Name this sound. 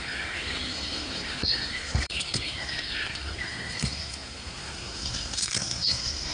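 bird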